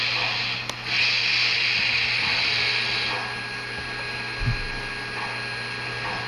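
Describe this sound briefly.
The sound system of an MTH HO-scale PRR 2-8-2 Light Mikado locomotive (Proto-Sound 3.0) playing its standing sounds through the model's small speaker.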